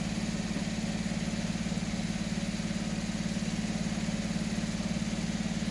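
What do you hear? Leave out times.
Circular sawmill running between cuts, its big blade spinning free and its power unit giving a loud, steady drone.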